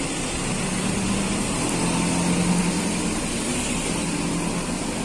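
Steady low engine hum and road traffic noise, with a car driving past.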